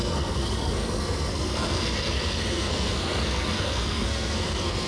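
Deep, steady bass rumble from a large sonidero sound system, loud and dense with no clear beat or voice.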